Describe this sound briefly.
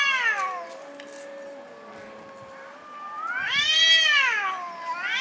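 Cats caterwauling as they square off to fight.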